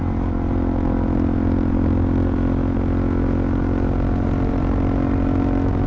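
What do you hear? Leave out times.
Suzuki DR-Z400SM's single-cylinder four-stroke engine running under way.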